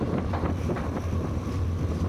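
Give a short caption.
Wind buffeting the microphone of a moving bicycle, with a steady low rumble from the ride along the paved towpath.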